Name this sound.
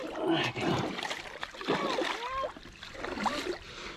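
fish splashing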